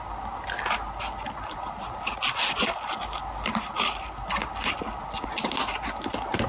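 A knife blade cutting and scraping through packing tape and cardboard on a small parcel, in short irregular strokes and clicks. Near the end the cardboard is torn back, a louder rustling tear.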